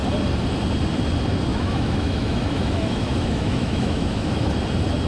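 Steady cabin noise of an Airbus A380-842 heard from a window seat over the wing: engine and airflow noise from its Rolls-Royce Trent 900 engines and the airframe, on approach with the flaps extended.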